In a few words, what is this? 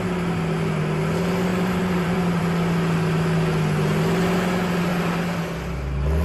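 tractor engine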